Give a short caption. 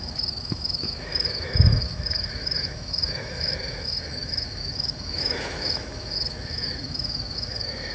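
Insects chirping in a steady, high-pitched pulsing trill, faint, over a low rumble.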